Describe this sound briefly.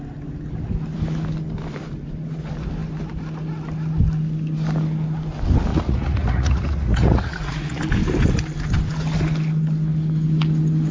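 Electric kayak trolling motor humming steadily, the MotorGuide Xi3.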